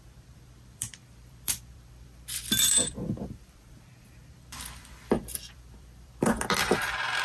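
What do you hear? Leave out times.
Small metallic clicks and clinks as the aluminium crimp seal is torn off a glass serum vial and the vial is opened, with short scraping rustles.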